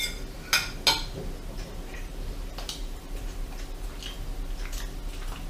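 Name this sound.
fork on plate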